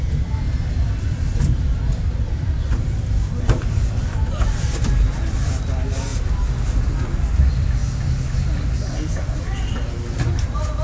Soundscapes > Other
250722 095858 PH Travelling in a jeepney
Travelling in a jeepney (binaural, please use headset for 3D effects). I made this recording while sitting on the bench at the right side of a jeepney (with the rear of the vehicle on my left, and the front on my right), travelling from Calapan city to Puerto Galera, through the province of Oriental Mindoro (Philippines). At the beginning of the file, one can hear the atmosphere of the jeepney station while I’m waiting that the vehicle will go. At #0:42, the driver starts the engine and the trip begins. One can hear the noise from the vehicle and the traffic while we travel through the street of the city, as well as the voices of the passengers talking with each others. Then, at about #17:50, the vehicle will stop for around 10 minutes at a place called Singko, waiting for additional passengers. One can hear the traffic around, as well as the conversations between people in the vehicle.
atmosphere, binaural, Calapan-city, field-recording, jeep, motorcycles, Oriental-Mindoro, Philippines, traffic, vehicles